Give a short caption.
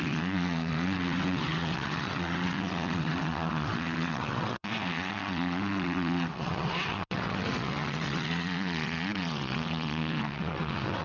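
Motocross dirt bike engines revving up and falling back as riders go over the jumps, the pitch rising and dropping again and again. The sound cuts out for an instant several times where short clips are joined.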